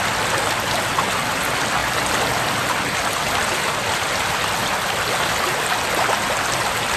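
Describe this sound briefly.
Shallow river rapids running over rocks: a steady, even rush of flowing water.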